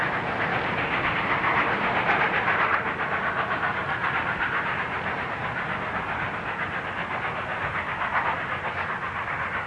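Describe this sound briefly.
Passenger cars of a steam-hauled train rolling past and away on the rails, with a steady rushing hiss of wheel and steam noise as the train pulls out.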